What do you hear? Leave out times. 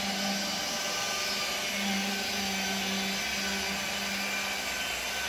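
Electric rotary car polisher running steadily, buffing newly painted car bodywork, its motor hum swelling and easing as the pad is worked.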